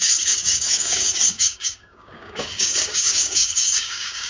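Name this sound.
budgerigar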